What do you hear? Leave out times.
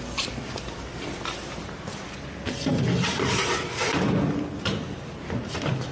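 Irregular plastic knocks and clunks as reagent bottles are set into the bottle rack of a tissue processor, with a few sharper bangs spread through.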